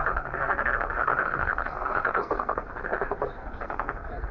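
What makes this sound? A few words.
frog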